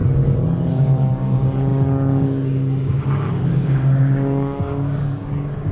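MXS-RH single-engine aerobatic plane's piston engine and propeller running at high power through aerobatic manoeuvres. Its pitch shifts up and down as the aircraft turns and tumbles.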